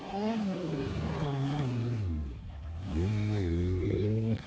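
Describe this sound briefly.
A small motorcycle engine revving hard in two bursts during wheelies, its pitch rising and falling.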